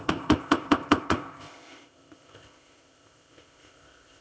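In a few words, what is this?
hammer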